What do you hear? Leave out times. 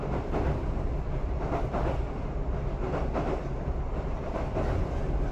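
115 series electric multiple unit running, heard from inside the car: a steady low hum and rumble from the running gear, with clicks of the wheels on the rails.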